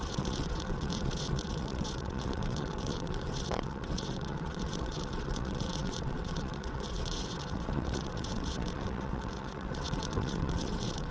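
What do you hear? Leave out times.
Steady rush of wind over a bike-mounted action camera's microphone with tyre noise, from a road bicycle ridden at about 40 km/h in a group.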